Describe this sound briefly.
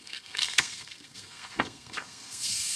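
Pages of a 1940 magazine being handled and turned: a few short crisp paper crackles.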